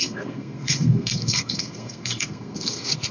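Trading cards being handled and slid against one another: a string of short, sharp swishes and scrapes.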